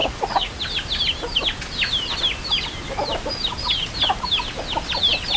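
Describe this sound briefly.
A flock of chickens: chicks peeping almost without pause in quick, high, falling notes, with hens clucking now and then beneath.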